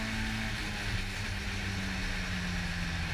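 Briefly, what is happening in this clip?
Race car engine heard from inside the cockpit, running at steady high revs in fifth gear over road and wind noise.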